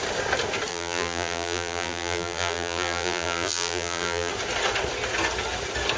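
Steam traction engine running, a steady mechanical noise.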